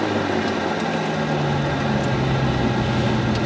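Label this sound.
car engine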